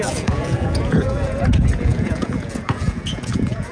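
Basketball bouncing on an outdoor hard court as a player dribbles, a few irregular bounces with the loudest about a second in, over players' voices.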